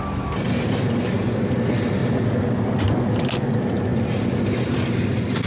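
Train ride noise cuts off just after the start, giving way to a steady hum at a convenience-store drinks fridge as a plastic drink bottle is taken from the shelf, with a sharp clunk about three seconds in.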